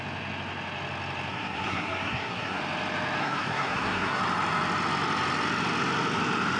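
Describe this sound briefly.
Massey Ferguson 385 tractor's diesel engine working as it drags a rear blade through sand, its note swelling and easing with the load.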